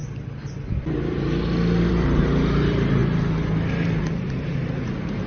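A motor vehicle driving past: its engine comes in about a second in, is loudest a second or two later, then slowly fades away.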